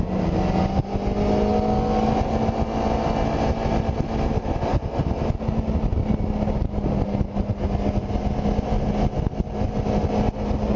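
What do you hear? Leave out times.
Kawasaki ZZR600's inline-four engine running hard at high revs, heard from a camera mounted on the bike. A dense rush of wind and road noise runs under it. The engine note holds mostly steady, sags a little late on.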